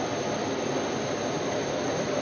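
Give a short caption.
Steady, loud mechanical roar of a print shop's background machinery or ventilation, an even drone that does not change.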